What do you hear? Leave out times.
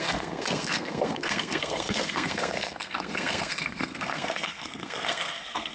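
Someone wading through shallow water in chest waders.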